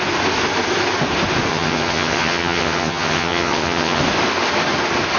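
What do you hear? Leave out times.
Steady rushing of wash water at a stone crushing and screening plant, with the plant's machinery running underneath.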